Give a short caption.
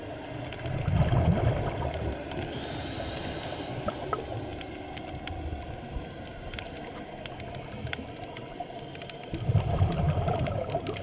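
Scuba regulator breathing heard underwater.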